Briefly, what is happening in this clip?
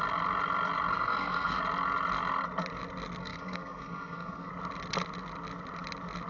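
Steady wind and road noise from a moving bicycle, picked up by a camera mounted on it, with a constant low hum underneath.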